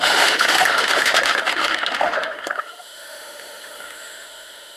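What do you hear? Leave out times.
Scuba regulator exhaust.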